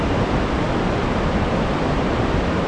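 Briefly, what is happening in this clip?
Steady rushing noise of a ride in an open-sided Kurobe Gorge trolley train, with wind buffeting the microphone.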